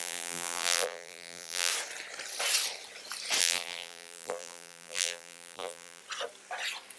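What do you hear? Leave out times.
Paella sizzling and steaming hard on a wide steel Muurikka griddle pan.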